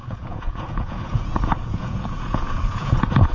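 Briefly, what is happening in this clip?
Mountain bike rolling fast down a rocky dirt trail: tyres crunching over stones and roots, with frequent sharp knocks and rattles from the frame and drivetrain as it hits bumps, over a constant rumble of wind on the microphone.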